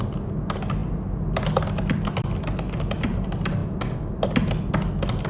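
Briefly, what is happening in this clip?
Typing on a keyboard.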